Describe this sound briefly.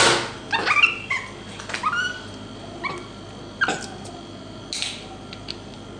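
Capuchin monkey giving many short, high chirps and squeaks, scattered irregularly, mixed with sharp clicks and knocks from a plastic juice bottle and its screw cap being handled.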